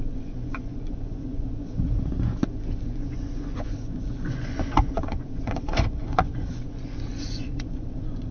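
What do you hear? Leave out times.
Steady low hum inside a car.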